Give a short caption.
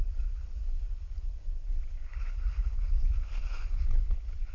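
Wind buffeting the microphone of a camera carried by a downhill skier, a steady low rumble, with the hiss and scrape of skis on snow coming and going with the turns.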